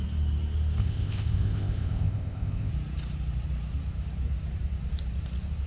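Steady low rumble with a faint engine-like hum that fades out about one and a half seconds in; a few short high squeaks come near the middle and near the end.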